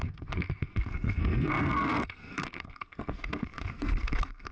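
Hands grabbing and handling a GoPro camera right at its microphone: rapid knocks and clicks, with a loud scraping rub for about a second in the middle.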